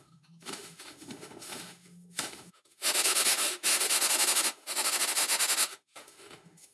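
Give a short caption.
XPS foam model-plane parts being handled and rubbed together by hand.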